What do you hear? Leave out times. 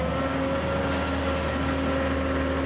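Fiat Hitachi EX165 tracked excavator running steadily under load, its diesel engine rumbling with a whine whose tones shift up and down as the boom and bucket move.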